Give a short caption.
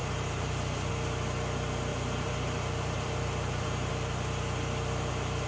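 Steady, loud machine drone with a low hum and a faint even pulsing underneath; it does not change.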